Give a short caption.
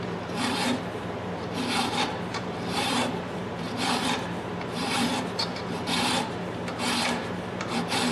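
Flat hand file rasping across the bent steel claw of a 22 oz Bostich hammer clamped in a vise, in a steady rhythm of push strokes, to clean up the damaged claw tip. A steady low hum runs underneath.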